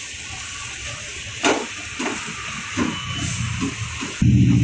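Onion-tomato masala with gram flour sizzling in a non-stick kadai on low heat while a silicone spatula stirs it, with a few short scrapes against the pan: the gram flour being roasted. A low steady hum comes in near the end.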